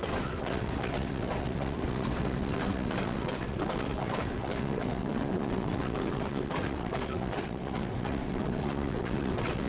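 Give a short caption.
Empty coal hopper cars rolling past close by, their steel wheels clicking and clunking over the rail joints in a rapid, uneven rhythm over a steady rumble.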